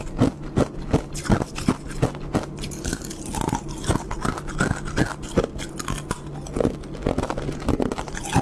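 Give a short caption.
Clear hard ice being bitten and chewed close to a clip-on microphone: rapid, sharp cracking and crunching, bite after bite.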